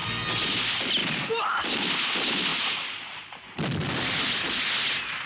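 Film battle soundtrack: gunfire and explosions mixed with men's shouts and cries. A sudden loud blast comes about three and a half seconds in, and the sound fades down near the end.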